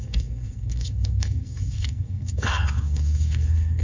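Fingers handling a ball of yarn and its label band close to the microphone: scattered small clicks and scrapes, with a brief rustle about two and a half seconds in, over a low steady hum.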